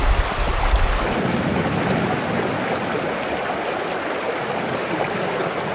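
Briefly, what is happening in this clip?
Shallow stream running over stones: a steady, even wash of water noise.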